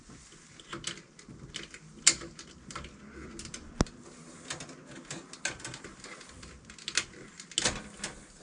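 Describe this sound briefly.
Insulated 10-gauge wires being pushed up through conduit into a metal breaker panel: irregular small clicks, taps and scraping as the wires rub against the fittings and box.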